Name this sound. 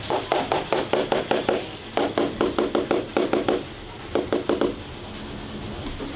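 tile tapping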